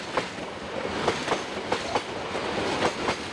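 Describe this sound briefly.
Wheels of a long freight train of empty flat wagons rolling past, clattering continuously over the rail joints.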